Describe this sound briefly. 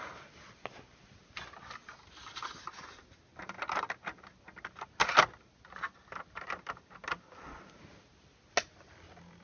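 Model Alco S-2 switcher locomotive running on its track: its small electric motor whirring in two steady stretches.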